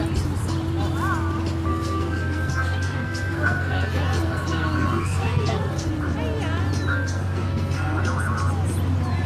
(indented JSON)
{
  "title": "3350 Victoria Drive, Trout Lake Parking Lot, Closing the Farmers Market",
  "date": "2009-05-06 14:06:00",
  "description": "Farmers Market, Shops, Ice cream truck, people, walking",
  "latitude": "49.26",
  "longitude": "-123.07",
  "altitude": "36",
  "timezone": "America/Vancouver"
}